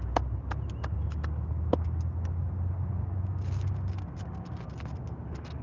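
Steady low rumble with scattered sharp clicks and crackles, the clicks coming thickest in the second half.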